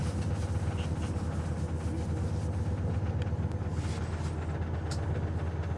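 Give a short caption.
Steady low rumble of a passenger train heard from inside the carriage, with a faint steady hum and a few light clicks.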